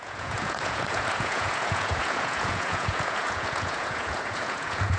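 Audience applauding, fading in at the start and then holding steady, with one sharper crack under a second in.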